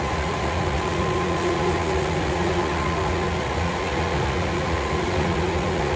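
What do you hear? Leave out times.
Running sound inside a Seibu 101 series resistance-controlled commuter train car at speed: a steady rumble of wheels on rail with the hum of the traction motors and gears held at a near-constant pitch.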